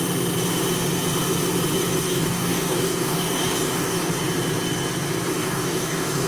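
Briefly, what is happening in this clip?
ATR 72 turboprop engine running steadily on the ground: a loud, even drone with a high, steady whine over it.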